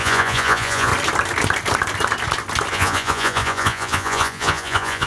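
Audience applause: many hands clapping at once.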